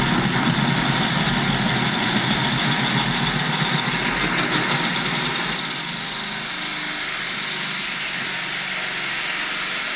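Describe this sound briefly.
Electric drill running a core bit through granite countertop, the bit grinding steadily in a pool of cooling water.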